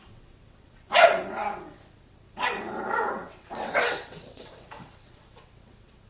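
Small dogs barking at play: three loud spells of barking about a second apart in the first two-thirds, then quiet shuffling.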